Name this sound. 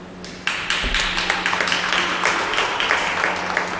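applause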